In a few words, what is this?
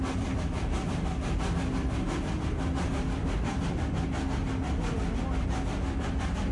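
steam train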